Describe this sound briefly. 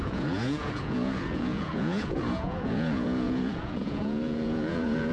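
TM Racing 250 motocross bike engine at racing effort, heard from onboard. Its pitch rises and falls again and again as the throttle is opened and closed through the track's turns and jumps.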